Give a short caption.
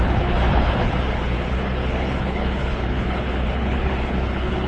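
A vehicle's engine running and road noise heard from inside the moving vehicle, as a steady loud drone with a low hum.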